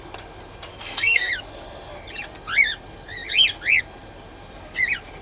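Cockatiels calling: a loose string of short chirps, each rising and then falling in pitch, some coming in quick pairs.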